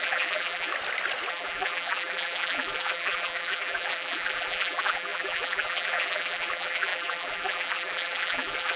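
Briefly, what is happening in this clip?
Aquarium bubbling: a steady stream of small bubbles rising and popping in water, thick with tiny pops and without pauses.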